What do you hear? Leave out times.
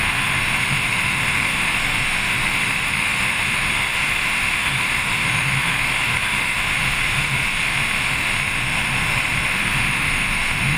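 Steady rush of wind and road noise over a camera on the front lid of a Porsche 911 Carrera S at track speed, with the rear-mounted flat-six engine faint beneath it.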